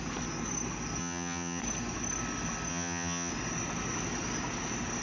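Night-time outdoor ambience: a steady high-pitched chorus of night insects over a low, even rumble, with a couple of faint clicks.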